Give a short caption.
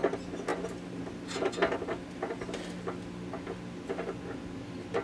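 Small metal clicks and rattles of a trailer-hitch mounting bolt being threaded in and hand-tightened.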